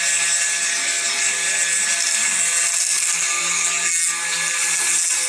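Homemade CNC wood carving machine's spindle running steadily with a high whine, its carving bit hissing as it cuts into wood, with a short louder burst about four seconds in.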